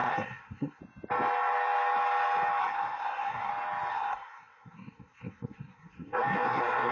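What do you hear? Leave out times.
Train horn sounding blasts of the grade-crossing warning.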